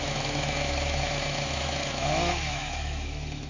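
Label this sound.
chainsaw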